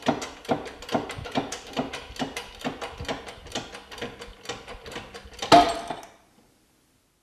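A shop press working a ball bearing off an electric motor's armature shaft: a steady series of sharp clicks, about two a second, then a loud crack near the end as the bearing breaks free of the shaft, after which it goes silent.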